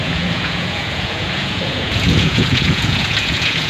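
Steady rain falling on wet ground and standing water, with a faint low hum under it at first. About halfway through, the rain becomes louder and brighter.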